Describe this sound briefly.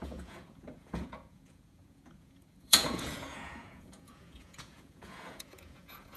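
Irregular clicks and clinks of hand tools on the metal of a small engine's crankcase as someone works at the governor arm's retainer clip.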